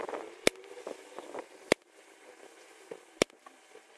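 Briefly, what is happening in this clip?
Weihrauch HW57 .22 spring-piston air rifle being shot and handled.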